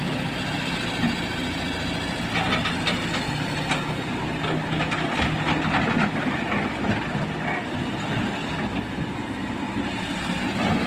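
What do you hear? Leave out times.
Kobelco hydraulic crawler excavator's diesel engine running steadily as it digs and swings.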